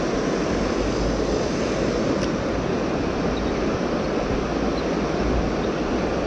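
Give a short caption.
Fast, shallow river running high over a stony bed: a steady, even rush of flowing water.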